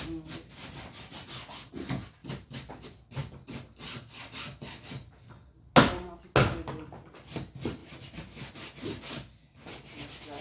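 Flat dust mop with a microfiber pad pushed back and forth over a tiled floor, a repeated rubbing in short strokes. Two sharp knocks come about six seconds in.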